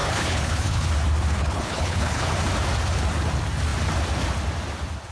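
Sea surf washing onto a beach, with wind buffeting the microphone as a low rumble; the sound fades away and cuts off near the end.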